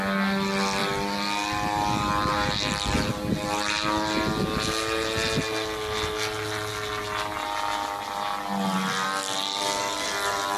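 Engine and propeller of a Hangar 9 Extra 300 radio-control aerobatic plane droning steadily in flight, the pitch shifting slightly as it manoeuvres. A rough low rumble comes and goes for a few seconds near the middle.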